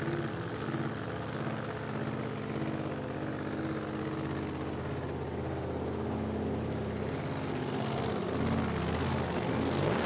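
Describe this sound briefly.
Nostalgia funny car's supercharged V8 idling loud and steady.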